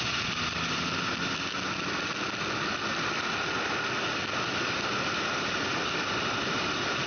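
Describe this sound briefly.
Motorcycle riding at highway speed: steady wind rush on the microphone over the engine's drone.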